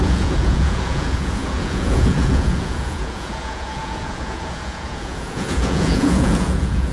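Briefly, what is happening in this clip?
Regional passenger train heard from inside the carriage while running: a steady low rumble of wheels on the rails.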